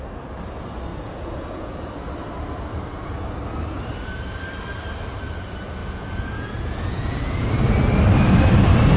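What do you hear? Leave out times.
Airbus A320-200 jet engines spooling up for takeoff.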